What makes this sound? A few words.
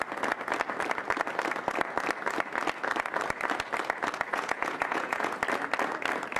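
applause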